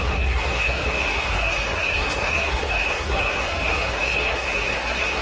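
Crickets chirping faintly in a steady, even rhythm over a low background rumble.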